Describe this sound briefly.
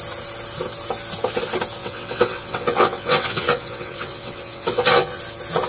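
Jars, bottles and plastic food containers knocking and clinking as they are moved around in a refrigerator's door shelves, in many short irregular knocks over a steady low hum.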